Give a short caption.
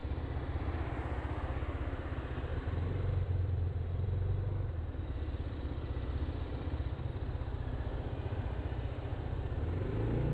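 Motorcycle and scooter engines idling in stop-and-go traffic.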